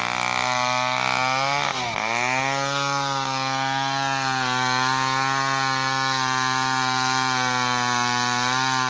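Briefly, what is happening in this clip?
Large Stihl two-stroke chainsaw running steadily.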